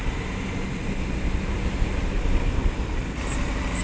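Motorcycle being ridden at road speed: a steady low engine hum under wind and road noise.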